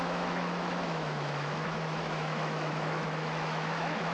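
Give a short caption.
Kawasaki SX-R 1500 stand-up jet ski's four-cylinder four-stroke engine running steadily at speed, with water rushing past the hull.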